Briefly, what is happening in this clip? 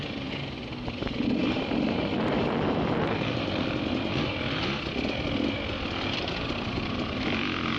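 Dirt bike engine running as it is ridden along a trail, heard from the rider's own position, with throttle changes.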